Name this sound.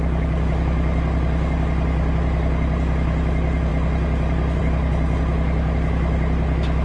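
truck engine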